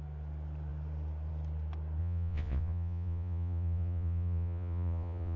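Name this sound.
engine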